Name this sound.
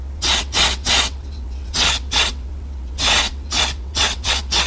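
spray can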